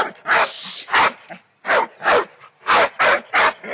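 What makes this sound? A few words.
dog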